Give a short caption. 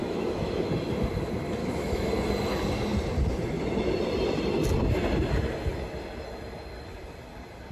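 Stadler GTW regional electric railcar pulling out and running past, its wheels rumbling on the track with a faint wheel squeal.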